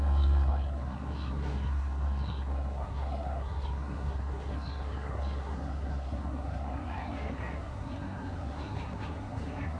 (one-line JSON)
{"title": "Totara Vale, Auckland, New Zealand - 7AM Breakfast Near Ellice Road", "date": "2012-03-07 07:30:00", "description": "This is a recording out of my window from my H4n during breakfast before I head for class.", "latitude": "-36.77", "longitude": "174.73", "altitude": "47", "timezone": "Pacific/Auckland"}